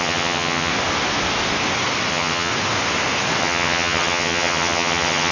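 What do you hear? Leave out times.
Small, wide waterfall sheeting down a sloping bedrock ledge in a mountain stream: a steady rush of falling water.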